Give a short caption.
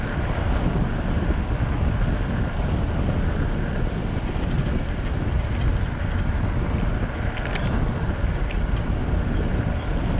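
Steady low rumble of a moving vehicle with wind rushing over the microphone, unchanging throughout.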